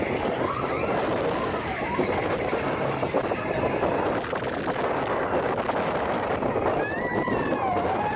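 Big Thunder Mountain Railroad mine-train roller coaster running along its track at speed with a steady, loud rattle of cars and wheels. Riders' shouts and screams rise over it, with a cluster of them near the end.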